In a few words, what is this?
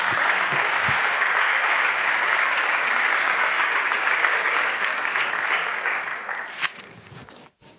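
applause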